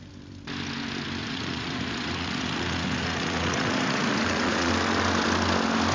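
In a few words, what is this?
paramotor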